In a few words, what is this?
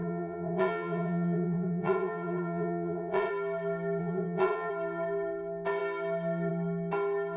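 church bell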